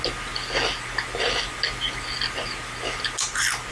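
A person chewing a crunchy potato chip: irregular crisp crunches, with a sharper crunch about three and a half seconds in, over a faint low hum.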